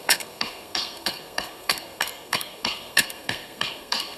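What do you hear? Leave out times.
A large knife chopping into a wooden plank, carving down the jaw of a pair of wooden pliers.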